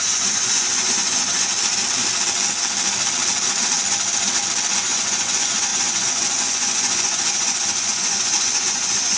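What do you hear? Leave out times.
Merkur construction-set model of a single diesel-engine cylinder running, its metal crank, push rods and rocker-arm valve gear making a steady mechanical clatter at an even speed.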